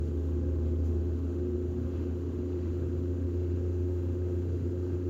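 Steady low electrical hum made of a few constant tones, holding level throughout.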